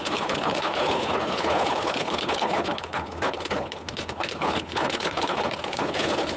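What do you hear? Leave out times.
Hail and heavy rain pelting a truck's roof and windows, heard from inside the cab: a dense, continuous rattle of many small impacts over a steady low hum.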